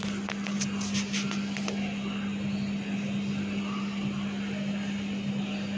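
A steady low hum, with a quick run of about eight light clicks or taps between half a second and one and a half seconds in.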